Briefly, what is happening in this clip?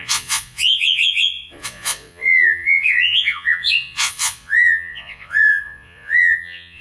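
White-rumped shama singing a varied string of short whistled phrases that swoop up and down, mixed with sharp clicks.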